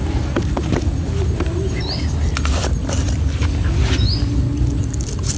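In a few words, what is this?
bird chirp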